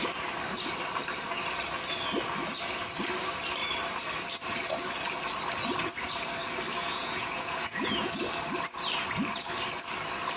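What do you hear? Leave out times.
Forest ambience of many birds chirping and calling, short high chirps scattered throughout.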